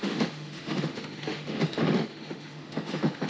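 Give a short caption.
Small Ryobi saw cutting tree branches.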